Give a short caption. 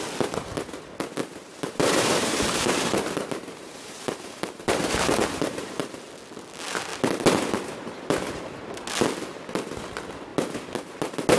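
Fireworks display.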